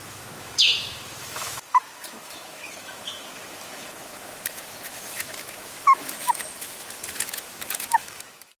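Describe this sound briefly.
Young puppies in a wicker basket squealing and whimpering.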